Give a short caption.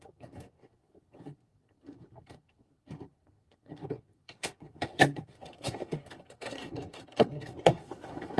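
A cardboard shipping box being handled and opened: irregular scraping, rustling and knocks of the cardboard.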